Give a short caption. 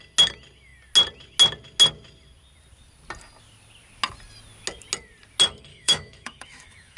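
Ball-peen hammer striking a steel drift punch against a rusted truck driveshaft yoke, knocking it off the shaft at the hanger bearing.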